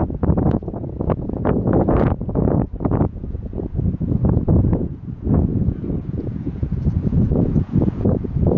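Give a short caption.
Wind buffeting the camera's microphone in uneven gusts, with a rumble that rises and falls irregularly.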